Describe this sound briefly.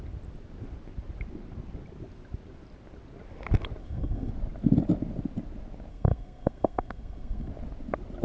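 Surf water churning as heard by a submerged camera.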